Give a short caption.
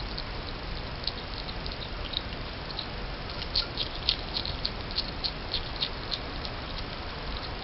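European hedgehog crunching dry kitten biscuits from a dish.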